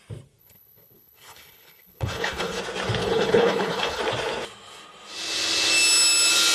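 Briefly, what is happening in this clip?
Table saw running steadily.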